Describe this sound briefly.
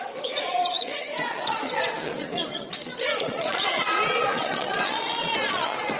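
A basketball bouncing on a hardwood gym floor, in repeated sharp thuds, mixed with indistinct shouting voices in a large, echoing gymnasium.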